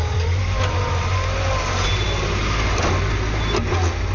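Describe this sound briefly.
Bobcat 463 skid-steer loader's diesel engine running steadily under load while its hydraulics work the bucket, with a whining tone that shifts in pitch as the loader moves.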